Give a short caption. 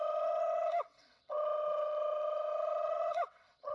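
A man imitating an owl's call with his voice.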